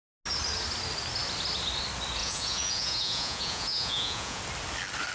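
Outdoor riverside ambience: a small songbird singing a run of high chirps and short trills over a steady background rush.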